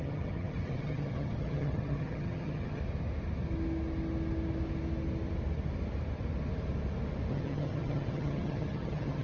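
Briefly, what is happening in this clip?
Kobelco SK260LC crawler excavator running under load while digging soil, its diesel engine a steady low drone.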